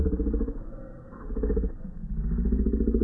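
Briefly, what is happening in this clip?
Slow-motion audio pitched far down: low, drawn-out tones that bend slowly up and down.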